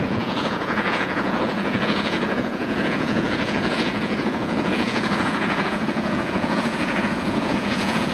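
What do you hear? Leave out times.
Three-cylinder LMS Jubilee Class 4-6-0 steam locomotive working a train of coaches, its exhaust beating in an even rhythm over the rumble of the train.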